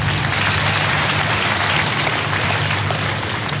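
Congregation applauding, a dense, even clatter of many hands, over a steady low hum.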